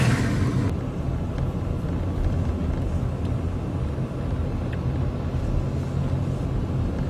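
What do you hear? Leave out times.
Car driving, heard from inside the cabin.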